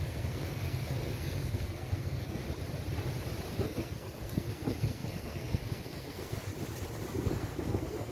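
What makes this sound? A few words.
wind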